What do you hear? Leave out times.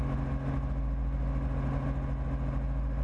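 Helicopter in flight, heard on board.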